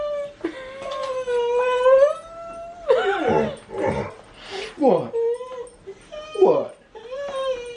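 A large dog whining in long, high, drawn-out cries. Two cries are held steady for a second or more at the start. Shorter cries slide down in pitch a few times in the middle, and another long whine comes near the end.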